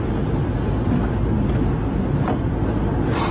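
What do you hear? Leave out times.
Steady road noise inside a moving car's cabin, with a few short breathy sobs from a man weeping and a single sharp click late on.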